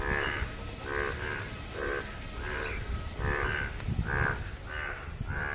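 A chorus of frogs croaking, overlapping calls coming about twice a second.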